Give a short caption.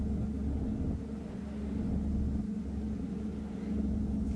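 Boat engine running steadily under way.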